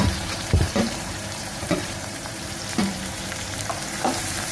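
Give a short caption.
Chopped onions sizzling in hot oil in an aluminium kadhai, a steady hiss.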